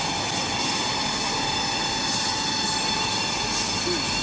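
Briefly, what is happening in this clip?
Tissue paper converting line running: a steady mechanical rumble from the conveyors and the log accumulator feeding long paper logs toward the cutting machine, with faint irregular clicks and a few steady whining tones.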